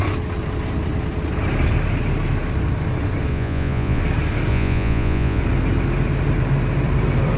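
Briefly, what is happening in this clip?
Mercedes-Benz truck's diesel engine running at low speed, heard from inside the cab.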